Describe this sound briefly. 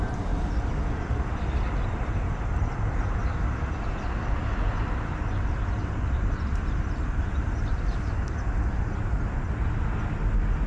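Steady outdoor background noise: a low, fluctuating rumble under an even hiss, with a few faint ticks.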